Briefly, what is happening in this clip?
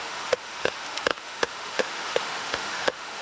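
Hand-held stone pounding dry lumps of natural clay in a plastic bucket to crush them.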